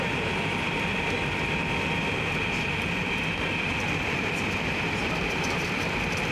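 Steady rush of jet engines and airflow heard inside an airliner's cabin as it comes in to land, an even hiss over a low rumble.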